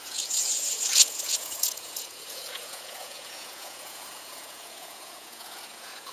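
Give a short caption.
HO-scale model train running along its track: a steady rushing noise.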